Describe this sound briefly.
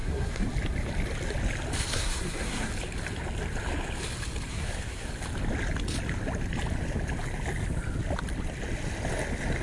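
Wind buffeting the camera's microphone in a steady low rumble, with sea water washing around the breakwater. A few light clicks.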